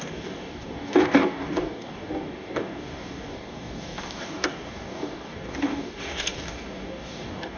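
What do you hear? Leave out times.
Irregular plastic clicks, taps and rattles as ABS plastic baluster mold sections are pressed together and fastened with small plastic clips, and as clips are picked from a pan full of them.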